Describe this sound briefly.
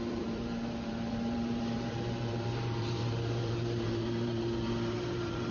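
Hydraulic metal baler's power unit, its electric motors and hydraulic pump running with a steady machine hum made of several held tones over a noisy drone.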